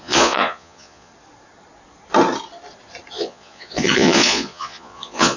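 Small wooden tray frames and thin wooden dividers being handled on a router table: four short knocks and scrapes of wood on wood and on the table top, the longest and loudest about three and a half seconds in.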